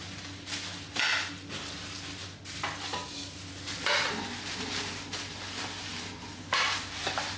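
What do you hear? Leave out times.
Plastic wrapping crinkling and rustling in repeated bursts as plastic-wrapped pots are handled and pulled out of a cardboard box, with cardboard flaps rubbing.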